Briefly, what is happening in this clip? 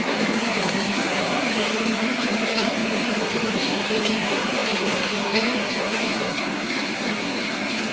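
Steady mechanical hum of a busy taqueria kitchen, from the gas broiler and ventilation by the al pastor spit, with a few light clicks of utensils.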